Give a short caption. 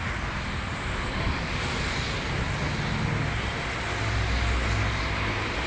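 Steady distant jet-engine noise from an Emirates Boeing 777 on the runway.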